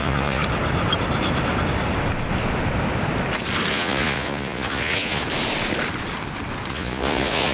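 Wind buffeting the camera microphone: a steady rumbling rush that swells louder several times.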